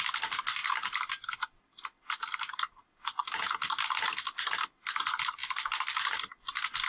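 Fast typing on a computer keyboard, rapid runs of keystrokes broken by a lull of a few scattered key presses about two seconds in.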